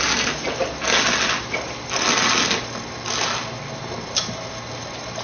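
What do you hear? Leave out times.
A wine taster sipping red wine and drawing air through it in his mouth.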